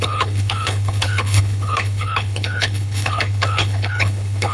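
Keys of a 1981 GPO 782 push-button touch-tone telephone pressed in quick succession, about three a second: each clunky key click is followed by a short touch-tone beep.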